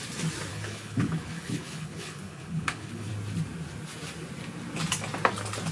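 A few light clicks and taps from a flat iron being handled and clamped on a section of hair, over a low steady hum.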